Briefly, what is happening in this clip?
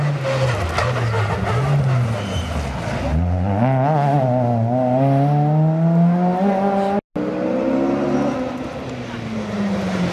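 Rally cars passing one after another at speed on a tarmac stage, among them a Ford Escort Mk2, each engine revving hard with its pitch climbing and falling through gear changes and lifts.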